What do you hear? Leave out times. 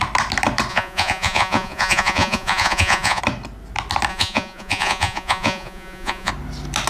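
Typing on a CIY Tester68 mechanical keyboard with lubed Akko Lavender Purple tactile switches and honey milk keycaps: a fast, continuous stream of key clacks with a few short pauses between bursts.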